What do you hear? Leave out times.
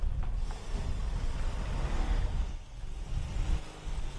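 Volkswagen Golf Cabriolet's engine running as the car pulls out and drives off slowly, a steady low engine hum throughout.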